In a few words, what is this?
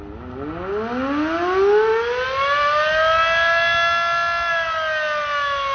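siren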